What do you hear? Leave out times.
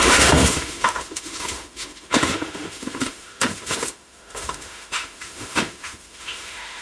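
Tangled copper wire scrap tipped out of a plastic crate onto a workbench.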